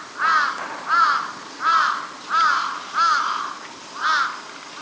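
A crow cawing over and over, about eight short caws that each rise and fall in pitch, roughly one every two-thirds of a second.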